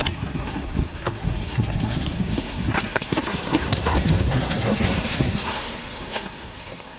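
Outdoor rushing noise with many irregular sharp clicks and thuds through it, loudest in the middle, and low voices beneath.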